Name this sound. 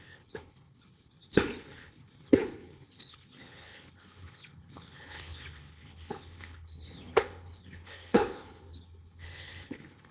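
pestle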